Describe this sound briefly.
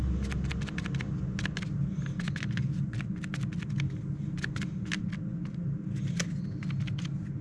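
Crumpled paper being dabbed again and again onto wet spray paint.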